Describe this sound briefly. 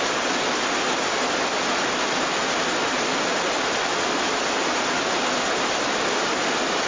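Steady, even hiss with a faint thin high whine, without any machine rhythm or knocks: background noise of an old analogue video recording rather than the jacquard at work.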